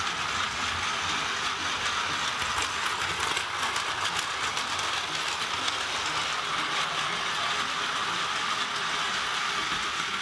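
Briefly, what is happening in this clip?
Plarail battery-powered toy trains running on plastic track: a steady whirring of their small gear motors with a light rattle of wheels and wagons.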